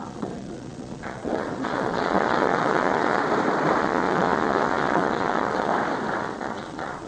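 Audience applauding: a few single claps about one and a half seconds in swell into steady applause, which thins to scattered claps near the end.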